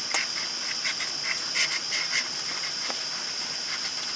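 Felt-tip pen stroking on paper in a run of short, faint scratches while lines are drawn, over a steady high-pitched whine.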